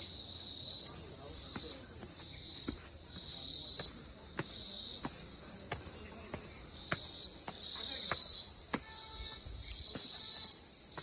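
Insects chirring in a steady high-pitched drone that swells and dips in a regular pulse. Footsteps tick about every half second to second on a paved path as the recordist walks.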